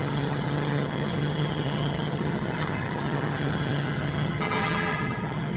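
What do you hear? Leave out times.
Steady city road traffic noise.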